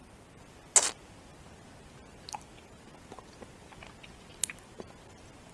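Wet mouth sounds from sucking on a chocolate lolly on a stick: a loud, sharp lip smack about a second in, another near the end, and a few softer clicks between.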